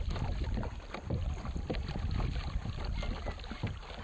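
Water slapping and splashing against the hull of a moving kayak, with wind rumbling on the microphone.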